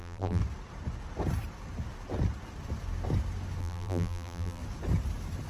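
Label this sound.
rain on car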